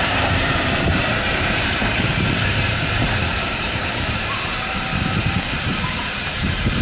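Narrow-gauge Beyer Peacock 2-4-0 tank engines moving slowly under steam, with a steady hiss of steam and low, soft beats that grow stronger in the second half.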